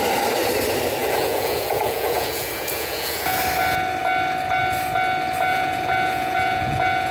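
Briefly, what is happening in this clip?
Kintetsu electric train passing close by.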